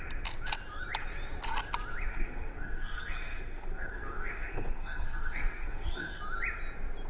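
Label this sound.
bird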